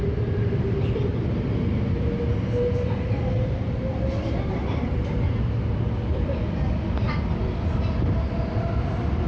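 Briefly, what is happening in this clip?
Tokyo Metro Namboku Line subway train running through a tunnel, heard from inside the car.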